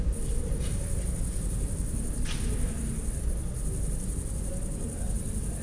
Berlin Bürknerstr., backyard window - Hinterhof / backyard ambience
22:44 Berlin Bürknerstr., backyard window
(remote microphone: AOM5024HDR | RasPi Zero /w IQAudio Zero | 4G modem